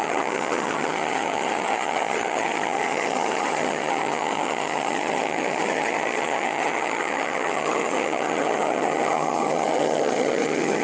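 Steady rushing of flowing water, an even noise without any distinct calls or knocks.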